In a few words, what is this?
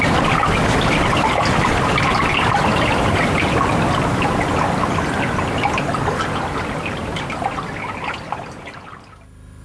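stream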